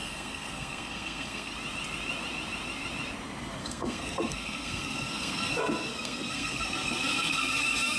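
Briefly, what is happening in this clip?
Thameslink Class 700 electric multiple unit arriving slowly at a platform.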